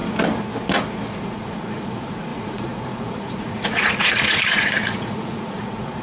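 Hands handling food and packaging over a plastic cutting board: two light knocks half a second apart near the start, then about a second of crisp crinkling a little past the middle. A low steady hum sits underneath.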